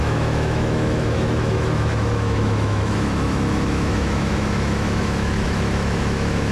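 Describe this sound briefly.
Bandolero race car engine, a Briggs & Stratton single-cylinder, running hard at racing speed.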